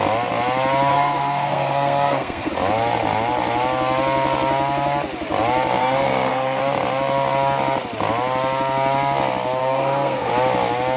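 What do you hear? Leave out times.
Engine-driven circular sawmill ripping waru (sea hibiscus) planks.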